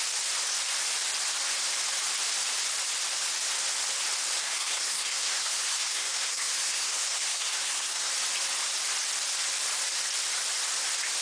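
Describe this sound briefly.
Thunderstorm rain falling steadily: an even hiss with no breaks.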